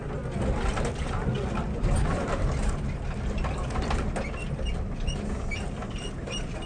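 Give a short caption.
MSRTC bus's diesel engine running at low speed, heard from inside the cabin through an open window, with the body and fittings rattling and clicking over a rough surface.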